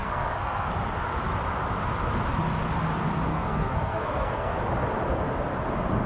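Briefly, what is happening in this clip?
Steady rush of wind and rolling noise from a road bike being ridden at speed.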